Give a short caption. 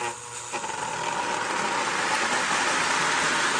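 Model train running on three-rail track: a few clicks and short rattles.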